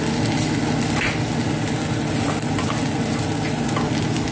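Rice, onion and garlic sizzling steadily in olive oil in a stainless steel pot as they toast, stirred with a wooden spoon, with one sharp knock a little over a second in.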